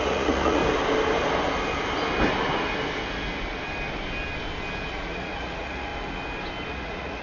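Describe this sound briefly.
Siemens Nexas electric multiple unit pulling away and accelerating, its traction equipment whining in steady high tones with a rising glide, over wheel and rail noise. The sound peaks as the rear car passes.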